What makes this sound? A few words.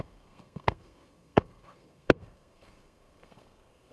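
hand tamper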